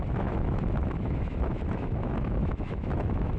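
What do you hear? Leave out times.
Loud, steady wind buffeting the microphone held out of the window of a moving passenger train, with the train's running rumble underneath.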